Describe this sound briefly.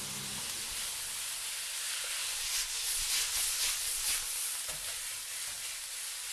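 Water hissing and sizzling loudly as it boils off in a hot wok around a block of cooked rice. A wooden spatula scrapes and taps against the wok in clusters while the rice is broken up and stirred.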